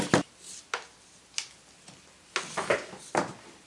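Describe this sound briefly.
Handling of a projector's power cord and plastic power-adapter brick.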